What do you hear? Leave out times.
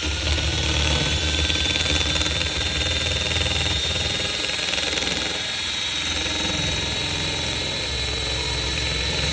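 Electric hand mixer running on speed 5, its beaters whipping chilled shea butter body butter in a bowl.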